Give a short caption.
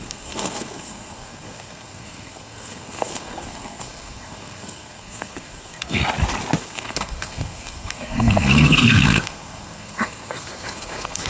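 A Thoroughbred mare rolls in the dirt and scrambles to her feet.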